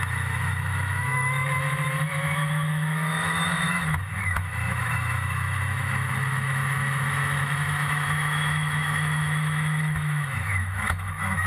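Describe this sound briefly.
Onboard sound of a Formula Predator's single-seater's 600cc motorcycle-derived engine driven hard on track. The revs rise and drop back several times as it accelerates, shifts and lifts off for corners.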